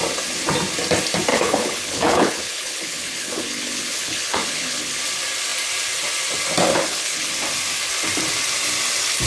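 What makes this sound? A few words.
frying meat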